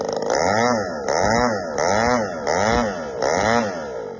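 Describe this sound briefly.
Zenoah G62 two-stroke single-cylinder gas engine of a large radio-controlled AT-6 model, exhausting through a custom straight pipe. It idles steadily.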